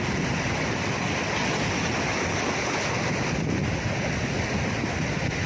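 Sea surf washing over shoreline rocks, a steady rushing hiss that swells around the middle, with wind buffeting the microphone in uneven low gusts.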